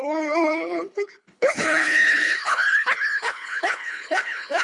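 A person laughing hysterically. It opens with a long wavering cry, then a shrill wheeze, then breaks into rapid bursts of laughter, about four a second.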